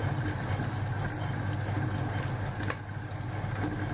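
Chopped tomatoes and onions sizzling in hot oil in a pan on the stove: a steady hiss over a low steady hum. A single light click about three seconds in.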